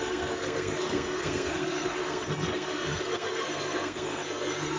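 Nakamura-Tome TW-20 CNC lathe turning a bar under flood coolant: steady splashing and spattering of coolant over the cut, with the machine's steady hum underneath.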